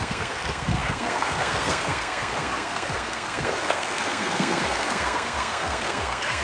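Shallow Baltic Sea water lapping gently over a sandy shore: a soft, even wash of water.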